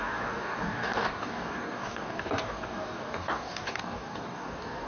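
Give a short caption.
Handling noises as a plastic cable entry housing and solar cables are fitted on the van's metal roof: scattered small clicks and taps at irregular intervals. Insects drone steadily at a high pitch in the background.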